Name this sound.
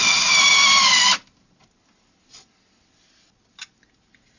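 power screwdriver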